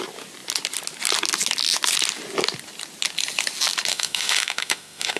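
Gift wrapping crinkling and crackling in the hands as a wrapped soap is turned over and unwrapped, in irregular bursts with a brief lull near the end.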